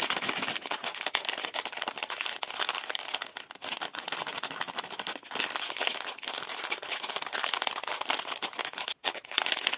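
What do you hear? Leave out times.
A plastic gummy-candy bag crinkling and tearing as it is opened and handled.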